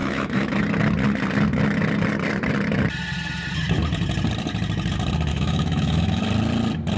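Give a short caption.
Four-rotor, four-turbo rotary engine of a Mazda RX-2 drag car running loudly.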